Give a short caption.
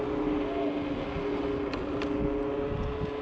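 Wind buffeting the microphone and road noise while riding an electric scooter, under a steady two-note hum.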